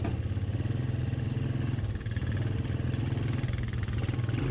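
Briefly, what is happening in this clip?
Honda ATC 200M three-wheeler's single-cylinder four-stroke engine running steadily while being ridden, heard from the rider's seat.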